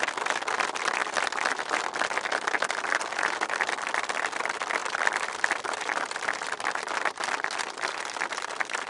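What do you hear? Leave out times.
Audience applause.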